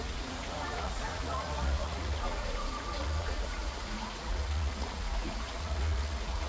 Gáldar, Gran Canaria, at the fountain